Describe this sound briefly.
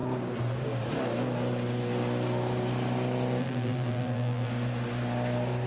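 Mitsubishi Lancer Evolution's turbocharged 2.0-litre four-cylinder engine revving up and down again and again while the car slides on a flooded skid pan, with the hiss of water spray off the tyres.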